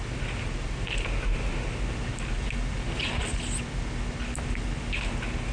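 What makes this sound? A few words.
wooden spoon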